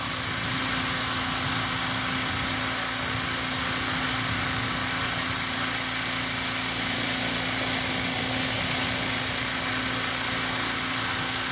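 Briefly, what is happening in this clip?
T-Rex 600 RC model helicopter spooling up.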